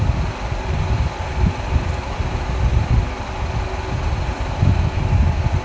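Low, uneven rumbling noise with a faint steady hum underneath, between stretches of talk.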